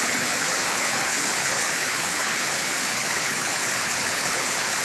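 Steady hiss of heavy rain mixed with the rush of fast-flowing muddy runoff water in a street canal.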